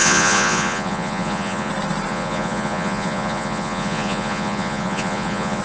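Steady background sound: a constant high-pitched hiss with a low hum underneath.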